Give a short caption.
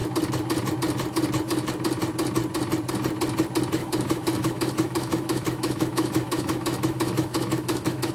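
CNY portable computerized embroidery machine stitching a design: a fast, even run of needle strokes over a constant motor hum, running smoothly without stalling.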